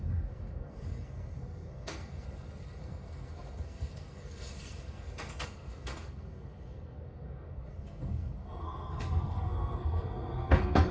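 Tram running slowly, a steady low rumble with a few sharp clunks about 1.9 and 5.5 seconds in.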